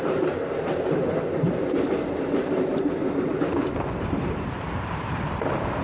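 Passenger train running, heard from inside the carriage: a steady rumble with a few sharp clicks from the wheels.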